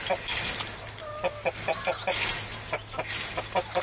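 Chickens clucking in a run of short clucks, several a second, with one short drawn-out note about a second in.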